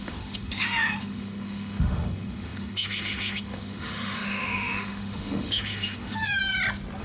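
A hungry stray cat meowing three times: a short falling meow about half a second in, a longer drawn-out meow about halfway, and a falling meow near the end.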